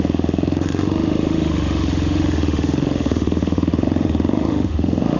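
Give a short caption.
Honda CRF 250F dirt bike's single-cylinder four-stroke engine running under load through shallow creek water, with the wheels splashing.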